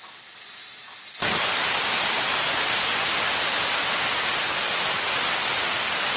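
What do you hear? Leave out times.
Stovetop aluminium pressure cooker on the boil: steam hisses softly and builds at the weight valve.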